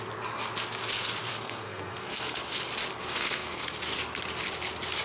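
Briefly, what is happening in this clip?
Dry fallen leaves crackling and rustling in irregular bursts as a dog paws and noses at a tennis ball among them.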